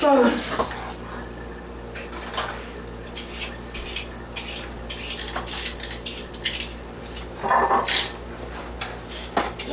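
Kitchen clatter: scattered light clicks and knocks of dishes and utensils being handled, with a louder burst of noise about seven and a half seconds in.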